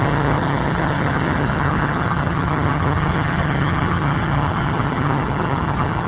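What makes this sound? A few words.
traffic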